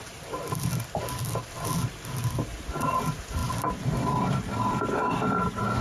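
A round hand-held stone pressed and rolled over peppercorns and coarse salt on a flat slate slab, crushing them with gritty crunching and scraping. The stone knocks on the slab just after the start and most loudly about three and a half seconds in.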